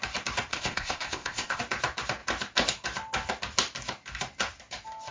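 Tarot cards being shuffled by hand: a rapid, uneven run of soft card slaps and clicks that thins out and fades near the end.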